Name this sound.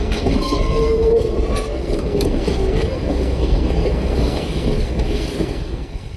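train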